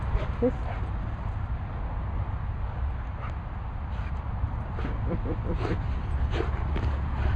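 Two dogs playing tug with a rope toy on grass: irregular thuds and scuffles of their paws on the ground as they pull and dodge, coming more often in the second half.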